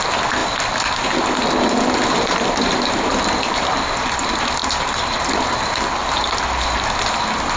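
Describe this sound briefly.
Steady rain falling.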